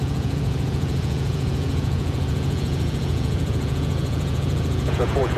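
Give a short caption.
Robinson R44 Raven II helicopter in cruise flight, heard from inside the cabin: its Lycoming IO-540 piston engine and rotor make a steady, unbroken drone with a low hum.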